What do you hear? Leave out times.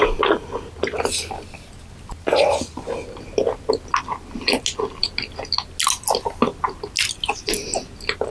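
Close-miked mouth sounds of a person eating raw beef liver.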